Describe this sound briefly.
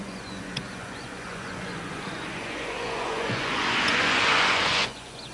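Narrow-gauge steam locomotive working.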